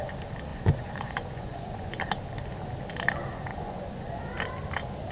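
A calico cat chewing crunchy grilled-corn-flavoured chips: faint, irregular crunches, the loudest about half a second in, with a cluster of quicker ones near the end.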